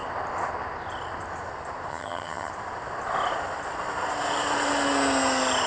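Electric motor and propeller of a Night Walrus RC plane whining as it flies by; the hum grows louder from about four seconds in and drops slightly in pitch near the end. A short falling chirp about once a second runs underneath.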